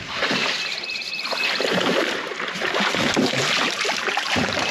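Hooked bass splashing and thrashing at the surface near the boat as it is reeled in, the splashes growing louder and more frequent through the second half.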